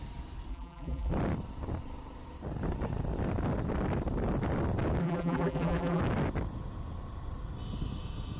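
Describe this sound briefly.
Motorcycle riding along a road: wind buffeting the microphone in gusts over the engine and road rumble.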